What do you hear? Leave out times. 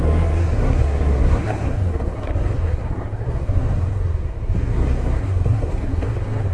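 KTM 390 Duke's single-cylinder engine running at low speed on a rough trail, its low note rising and falling a little with the throttle, with the rumble of tyres over loose stones.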